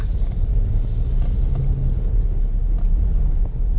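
Jeep's engine and tyres on wet pavement, heard from inside the cab as it rolls slowly: a steady low rumble with a faint hiss above it.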